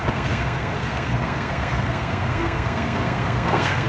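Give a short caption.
KiHa 183 series diesel multiple unit drawing slowly into a station, its diesel engines running with a steady low rumble that grows gradually louder as the train nears.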